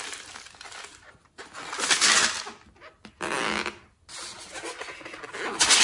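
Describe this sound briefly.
Hands working slime-filled rubber balloons over a glass bowl of slime: rubbery rubbing and handling noise.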